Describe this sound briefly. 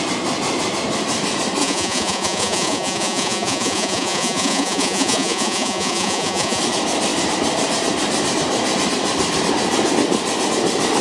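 Ride-on scale live steam train rolling through the woods behind its steam locomotive: a steady rattle and clatter of small steel wheels on the rails, with many fine clicks.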